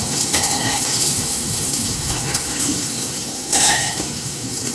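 Hot oil sizzling steadily in a frying pan of rava-coated sole fish, with a brief clatter about four seconds in.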